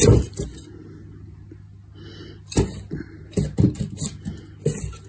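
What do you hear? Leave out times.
Cardboard box and foam packing handled by hand while a stove fan is worked out of the box.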